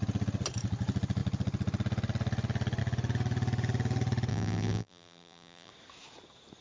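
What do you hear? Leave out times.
An engine running at idle with an even, rapid low pulsing.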